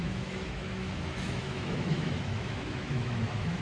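Steady background noise with a faint low hum, with no distinct events.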